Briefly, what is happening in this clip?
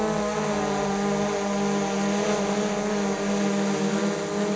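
DJI Mavic 2 Pro quadcopter hovering hands-off in the wind, its propellers giving a steady buzzing whine whose pitch wavers slightly as the motors hold it in place.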